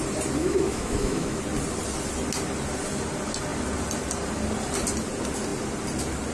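Caged domestic pigeons cooing, with one clear low coo about half a second in, over a steady background din. A few light sharp clicks come later.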